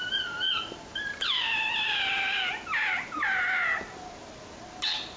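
A cat meowing: a run of drawn-out meows, most of them falling in pitch, the longest about a second and a half, then a short sharp click about four and a half seconds in.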